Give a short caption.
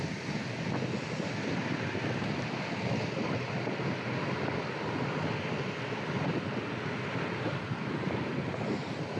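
Wind rushing and buffeting over an action camera's microphone as a bicycle rides along, with frequent small knocks and rattles from the ride.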